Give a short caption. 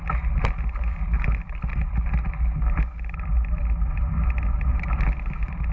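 Mountain bike riding a rough dirt singletrack, heard from a bike-mounted camera: a steady low rumble of wind and motion on the microphone, with frequent knocks and rattles as the bike goes over bumps.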